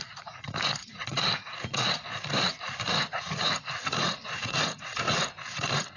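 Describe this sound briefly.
Stone roller of a shil-nora grinding slab scraping and crunching back and forth over lumps of palm sugar candy, crushing them to powder.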